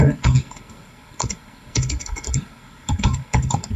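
Typing on a computer keyboard: short bursts of keystrokes with brief pauses between them.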